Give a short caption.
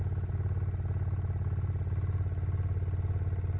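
Two-wheel walking tractor (power tiller) engine running steadily while plowing a field.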